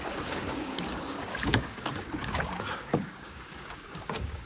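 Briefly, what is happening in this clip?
Kayak paddle strokes.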